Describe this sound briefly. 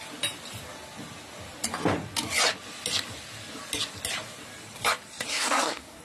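Spatula scraping and knocking against a pan as vegetables are stir-fried in sauce, with irregular sharp clacks over a steady sizzle.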